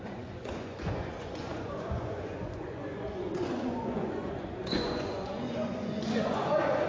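Knocks and footfalls of a foot-shuttlecock rally echoing in a large sports hall, mixed with players' and onlookers' voices. A sharp knock with a short high ring comes about four and a half seconds in, and the voices grow louder near the end.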